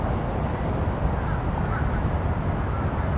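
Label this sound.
bird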